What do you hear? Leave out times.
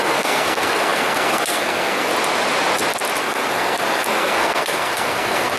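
Steady rushing of a whitewater creek, with scattered sharp crunches of footsteps on a gravel trail.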